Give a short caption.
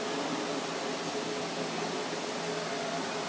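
Steady rushing kitchen machinery noise with a faint low hum running under it, like a ventilation fan.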